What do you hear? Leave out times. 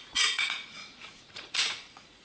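Metal-on-metal clinks and short scrapes as steel bolts are worked through the holes of a lawn spreader's steel handle and square handle tube.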